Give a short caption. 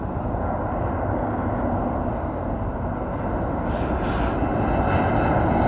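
Boeing 737-800's CFM56-7B jet engines at approach power as the airliner lands. The steady engine noise grows louder as the plane passes close by and fades as it flies on toward the runway.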